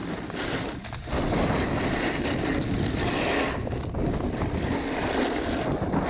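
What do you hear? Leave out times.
Wind rushing over an action camera's microphone mixed with a snowboard scraping and carving over hard-packed snow.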